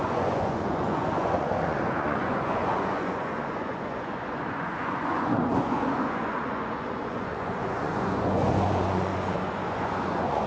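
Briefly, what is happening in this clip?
Road traffic.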